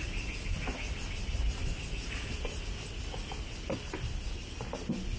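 Insects calling in a steady high-pitched drone, with footsteps on a wooden boardwalk making scattered soft thuds and clicks.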